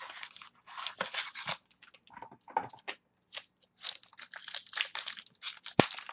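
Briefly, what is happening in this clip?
A trading-card mini box and its wrapping being torn open by hand: irregular tearing, crinkling and rustling of cardboard and wrapper, with clicks as the cards are handled. The rustling comes in busy stretches with short gaps between them.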